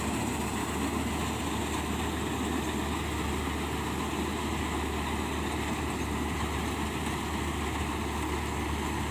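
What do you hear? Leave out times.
Malkit 997 combine harvester running steadily while cutting and threshing wheat.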